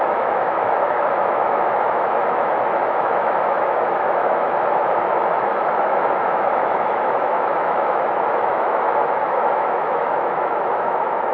Passing train approching the valley, near Děčín, Czech Republic - landscape shaping sound
the recording was made on 12th of may (2012) in the evening hours, simply with a Zoom H4n. the place is located hillside over the labe/elbe river. trains passing the valley near Decin can be heard several minutes in advance, depending on the circumstances even up to almost 10 minutes (especially trains coming from the north direction). If you listen intently you can hear the certain filtering of the different meanders of the labe/elbe since the railway leads exactly along the river through the mountains. included other sounds: people talking nearby, dog (grisha) barking, no birds singing but airplane passing, ...
Unfortunately I can't contribute a longer recording due to the bad wind protection I had at my disposal that day.
24 June, ~15:00